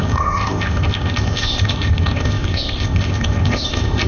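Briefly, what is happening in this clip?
Several cats lapping fish soup from a shallow plastic dish, a quick run of small wet clicks throughout.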